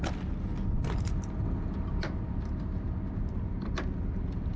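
Steady low rumble with a few scattered sharp clicks.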